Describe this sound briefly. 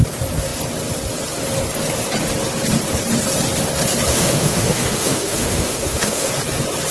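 Salmon steaks sizzling on a hot grill grate over open flame, a steady hiss.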